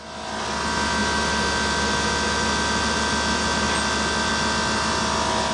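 The 2022 Toyota Tundra's rear air-suspension compressor whirring steadily as it pumps up the rear air springs to lift the truck into high mode. It is an even whir with a few steady tones, building over the first second and then holding.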